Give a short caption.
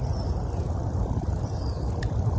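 Outdoor ambience: a steady low rumble.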